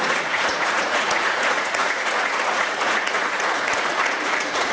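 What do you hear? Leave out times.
Audience applauding steadily.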